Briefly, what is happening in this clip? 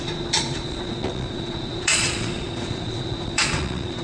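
A scattered series of sharp clicks and knocks of hard objects, about eight in all.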